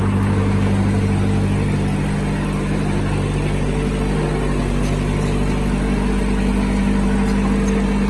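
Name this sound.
diesel engine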